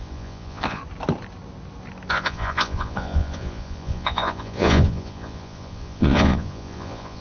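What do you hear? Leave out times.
Metal tool clinking and knocking against the old oil filter under a car as it is worked loose: scattered light clicks.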